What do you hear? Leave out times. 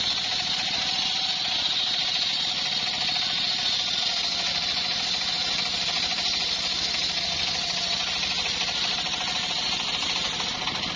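Large circular table saw running and ripping teak boards: a steady, loud mechanical drone of the spinning blade and its motor, with the sound of the cut shifting abruptly several times as boards are fed through.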